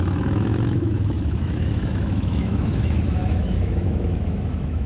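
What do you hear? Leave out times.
Several cruiser motorcycles riding past at low speed, a loud, steady engine rumble.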